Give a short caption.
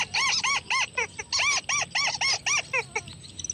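White-browed crake calls.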